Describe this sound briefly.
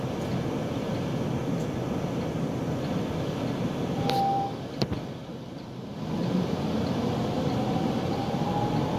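Inside a city bus in motion: its engine and drivetrain running.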